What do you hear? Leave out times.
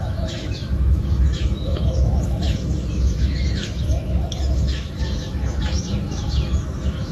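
Many small birds chirping and twittering, short overlapping chirps one after another, over a low steady background rumble.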